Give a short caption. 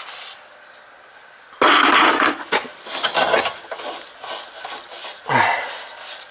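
Metal clinks and clatter of a brass compression ball valve and its nuts being handled and fitted onto copper pipe.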